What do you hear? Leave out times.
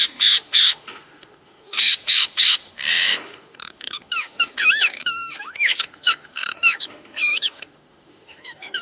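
Green parakeets screeching.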